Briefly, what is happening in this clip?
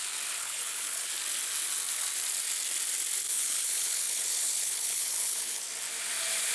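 N scale model train, a Bachmann Spectrum Santa Fe F7 locomotive pulling Con-Cor passenger cars, running along the track.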